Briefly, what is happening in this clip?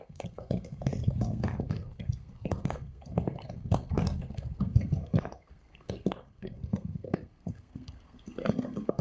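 Heavy rain on a phone filming from a moving motorbike: raindrops striking the phone near its microphone make irregular, sharp taps, some in quick clusters, over a low rumble.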